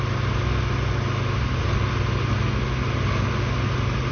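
Diesel tractor engines, among them a Swaraj 855 FE's three-cylinder diesel, running steadily and loudly under heavy load as the tractors drive through deep mud.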